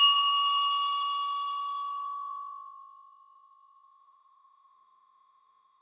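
A bell struck once, ringing on one clear tone with higher overtones that die away first, the ring fading out over the next few seconds.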